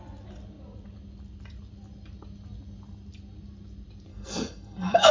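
A woman's hiccups: two short, sudden gulping bursts about half a second apart near the end, the second louder.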